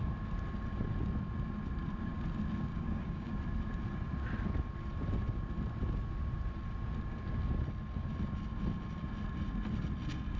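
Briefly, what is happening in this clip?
Wind rushing over a GoPro's microphone as a bicycle coasts fast downhill: a dense, steady low rumble with a thin, steady whine above it.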